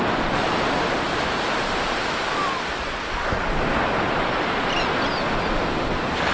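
Ocean surf: small waves breaking and washing up a sandy beach, a steady rush that swells a little with each breaking wave.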